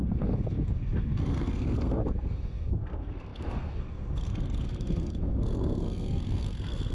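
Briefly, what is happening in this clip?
Wind buffeting the microphone on a kayak at sea, loud and steady.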